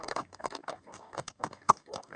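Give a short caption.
Horse hooves clicking and crunching on a dry, stony dirt track, an irregular run of hoof-falls.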